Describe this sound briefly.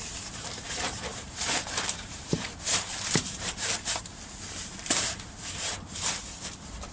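Nylon carrying bag and chair fabric rustling and scraping as a folded reclining camping chair is pushed down into the bag, with a few dull thumps.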